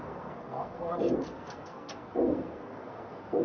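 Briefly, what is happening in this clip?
Hand ratchet wrench working the brush guard's mounting bolts beneath the truck's front end.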